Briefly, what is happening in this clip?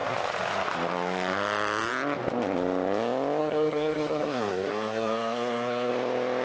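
Rally cars at full throttle on a gravel stage, engines revving hard and shifting up through the gears, the pitch climbing and dropping back at each change.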